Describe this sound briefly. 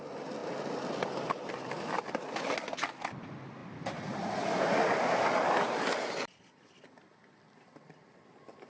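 Skateboard wheels rolling over concrete sidewalk, a rough rumble that comes and goes in several runs, with a few sharp knocks in between.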